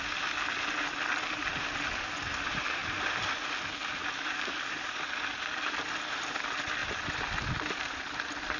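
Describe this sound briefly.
Mountain bike rolling downhill on a dirt and gravel trail: continuous tyre-on-dirt and frame rattle noise picked up through the handlebar mount.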